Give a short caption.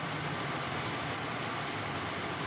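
Bombardier Innovia APM 100 people-mover car running on rubber tyres along a concrete guideway, heard from inside the cabin: a loud, steady rolling and running noise with a faint low motor hum.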